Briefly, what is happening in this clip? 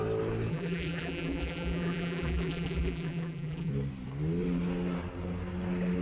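An unseen motor engine running with a steady hum.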